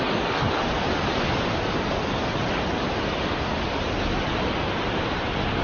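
Sea surf breaking and washing over rocks below a cliff, a steady rushing noise.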